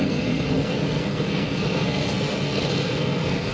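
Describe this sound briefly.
Diesel freight locomotives hauling a long container train, their steady rumble slowly growing louder as they approach.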